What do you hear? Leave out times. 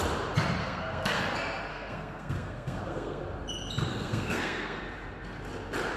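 Squash rally: the ball striking rackets and the front and side walls in a fast, irregular series of hard knocks, with shoes squeaking briefly on the wooden court floor between shots.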